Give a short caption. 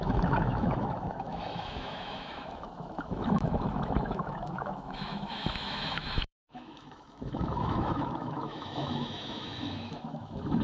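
Scuba regulator breathing underwater.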